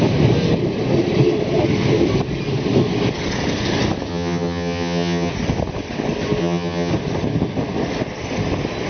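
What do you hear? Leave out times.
Sri Lanka Railways passenger train running, its wheels clattering over the rail joints, heard loud through an open carriage window.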